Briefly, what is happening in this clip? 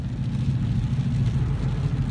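Inside a moving car's cabin: a steady low engine-and-road drone with tyre hiss from the rain-soaked road.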